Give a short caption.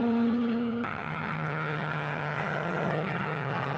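Rally cars at full throttle one after another in short clips. Their engines climb steadily in pitch and drop back sharply at each upshift. The sound cuts abruptly from one car to the next several times.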